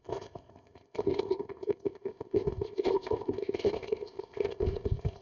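Carbonated soda poured from a can into a cooking pot already holding soda: the stream splashes and fizzes into the liquid. It starts faintly and gets going about half a second in.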